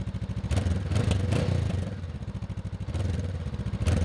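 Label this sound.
motorcycle engine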